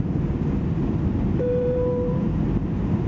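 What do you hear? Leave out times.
Steady cabin noise of an Airbus A320-214 on approach, heard from a seat over the wing: a dense low rumble of the CFM56 engines and airflow.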